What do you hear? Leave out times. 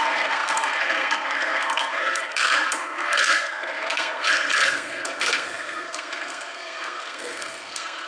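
A plastic marble run working: marbles clicking and rattling along plastic track over the steady whir of motorized marble elevators.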